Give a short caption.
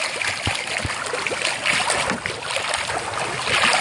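Wooden paddles stroking through lake water beside a small boat.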